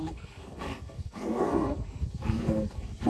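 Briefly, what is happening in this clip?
Donkey braying: a run of harsh, rasping heaves back and forth.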